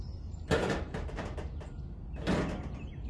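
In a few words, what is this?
small motor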